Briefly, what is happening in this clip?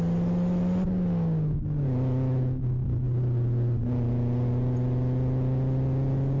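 Stage 2-tuned Skoda Laura 1.8 TSI's turbocharged four-cylinder under hard acceleration, heard at the twin exhaust tips. The engine note climbs, drops sharply at each of several upshifts, and climbs more slowly in the higher gears.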